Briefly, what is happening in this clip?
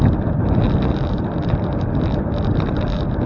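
Riding noise on a moving bicycle.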